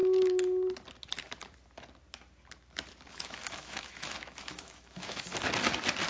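A person humming one held note, which stops about half a second in; then a plastic poly mailer bag rustling and crinkling in scattered crackles as hands work inside it, growing denser and louder in the last second or so.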